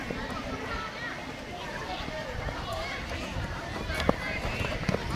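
Many children's voices calling and shouting over one another during a school football match, with a sharp thud, typical of a ball being kicked, about four seconds in.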